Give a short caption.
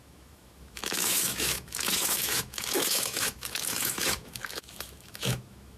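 Hands squishing slime.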